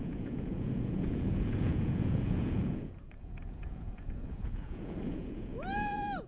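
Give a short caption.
Wind buffeting the microphone of a camera on a tandem paraglider in flight.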